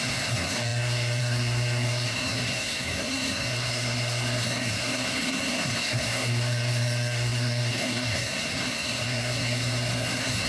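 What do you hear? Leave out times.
Electric drive motors of a motorized rocking bed frame humming steadily as the bed rocks.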